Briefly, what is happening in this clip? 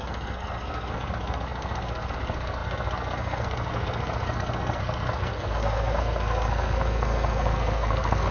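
Scania P124 420 truck's 12-litre inline-six diesel idling steadily.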